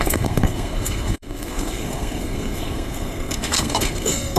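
A few sharp clinks of a steel cooking pan and utensils as the pan is lifted and fish curry is scraped out onto a steel plate, with faint birdsong behind.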